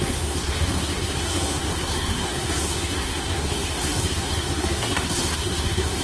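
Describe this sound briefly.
Large sawmill band saw running steadily with a deep hum, its blade ripping lengthwise through a mango wood plank as the plank is fed by hand.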